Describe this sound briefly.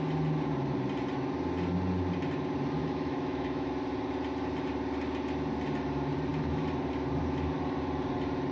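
Air-powered orbital sander running against the painted side panel of a horse trailer, sanding it down for refinishing: a steady machine hum that holds an even level throughout.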